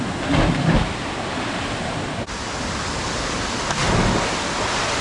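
Steady rush of a small waterfall pouring into a rock pool, with a splash about half a second in as a diver hits the water, and another about four seconds in.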